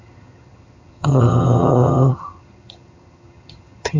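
A man's drawn-out hesitation sound, held on one steady pitch for about a second, followed by a couple of faint computer mouse clicks, over a steady low hum.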